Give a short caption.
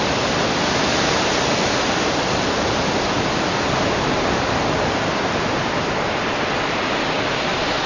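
A steady wash of noise in a relaxation track.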